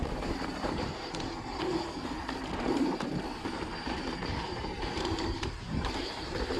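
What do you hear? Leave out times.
Mountain bike descending a dirt trail: tyres rolling over packed dirt and loose stones with a continuous rumble, and frequent short clicks and rattles from the bike over the bumps.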